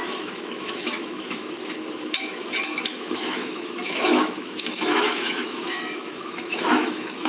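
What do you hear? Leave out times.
Tomato-onion masala frying in oil in a large metal pot, cooked to the stage where the oil separates.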